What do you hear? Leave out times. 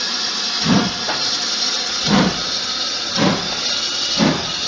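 BR Standard Class 5MT steam locomotive starting away.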